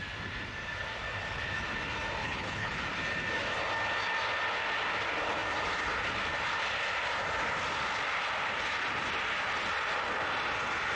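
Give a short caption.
Boeing 737's twin jet engines at takeoff thrust during the takeoff roll.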